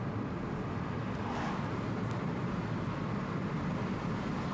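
Steady road and engine noise of a moving car, heard from inside the cabin: an even low rumble.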